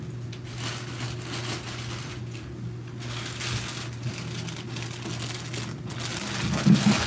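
Crinkly wrapping rustling and crinkling as it is handled and opened, with a louder bump near the end.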